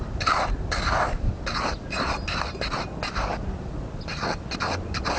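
Metal hand trowel digging and scooping loose beach sand: a quick run of short scraping strokes, two to three a second, with a short pause a little past the middle.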